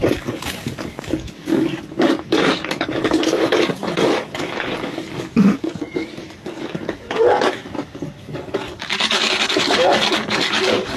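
Young puppies playing: short whimpers and yips over scuffling, scratching and clicking noises.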